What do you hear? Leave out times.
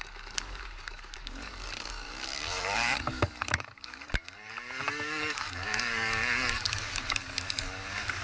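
Honda XR400 air-cooled four-stroke single-cylinder dirt bike engine racing off-road, its pitch rising and falling as the throttle is opened and closed.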